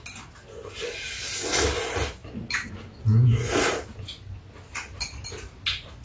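Ramen noodles slurped off chopsticks, two long slurps about one and a half and three and a half seconds in, followed by light clicks of chopsticks against bowls near the end.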